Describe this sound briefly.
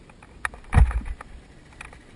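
Mountain bikes being walked up a dirt trail: scattered footsteps, clicks and knocks of the bikes, and low wind rumble on the helmet-mounted microphone.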